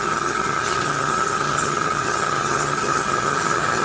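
Small airbrush compressor running steadily with a constant high whine, under the hiss of air from an airbrush spraying paint.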